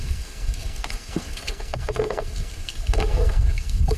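Rice being washed: water poured from a plastic cup onto raw rice in an enamel bowl, with scattered light knocks and clicks of the cup and bowl, over a steady low rumble.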